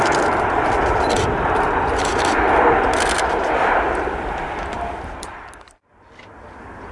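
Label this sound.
jet airliner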